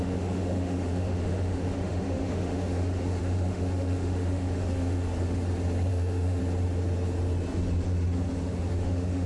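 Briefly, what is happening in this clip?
Sherp amphibious ATV's diesel engine running steadily under load, heard from inside the cab as it crawls through bog mud.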